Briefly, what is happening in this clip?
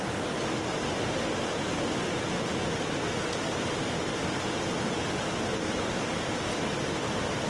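Large waterfall's falling water rushing steadily, an even wash of noise that does not change.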